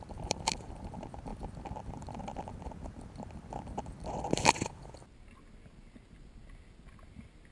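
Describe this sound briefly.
Hiking footsteps crunching on loose shale rock, with scattered sharp clicks and knocks.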